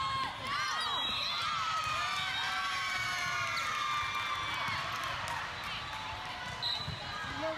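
Youth volleyball players' high voices shouting and cheering in a large, echoing gym. A burst of overlapping calls comes about half a second in and carries on for a few seconds, over the thuds of balls bouncing on the hardwood court.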